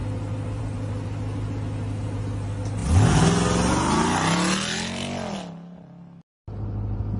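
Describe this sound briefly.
Ram 1500 TRX's supercharged 6.2-litre V8 idling.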